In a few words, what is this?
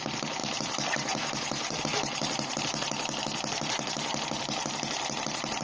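model engine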